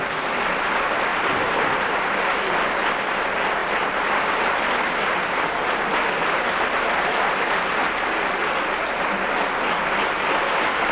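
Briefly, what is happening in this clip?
Theatre audience applauding steadily and at length for the curtain call.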